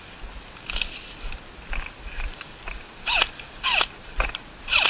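Footsteps through dry grass and undergrowth, with a few short scraping swishes of gear and clothing brushing, the last three close together near the end.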